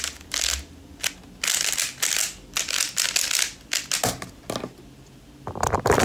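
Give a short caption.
Plastic 3x3 speed cube, a stickerless Qiyi MoFangGe Warrior, being turned very fast: rapid runs of clicking and clacking as the layers snap past each other, broken by short pauses.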